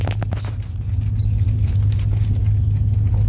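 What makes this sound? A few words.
car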